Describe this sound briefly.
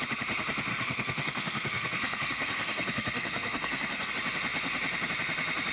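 Helicopter running on the ground at close range, its rotor beating in a rapid, steady chop.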